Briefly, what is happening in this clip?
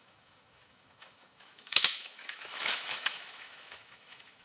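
Steady high-pitched drone of an insect chorus in summer woods.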